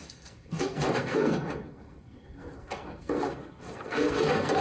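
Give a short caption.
A wire being pulled out along the underside of a car hood, rubbing and scraping against the hood and its clips in uneven strokes.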